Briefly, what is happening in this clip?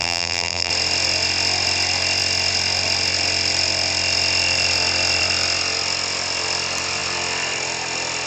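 Small gas engine converted to swing an 18x12 model-airplane propeller, running steadily.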